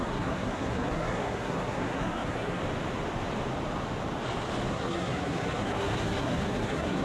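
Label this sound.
surf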